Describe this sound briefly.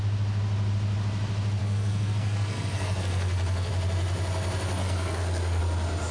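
Diesel freight locomotives' air horn sounding in blasts.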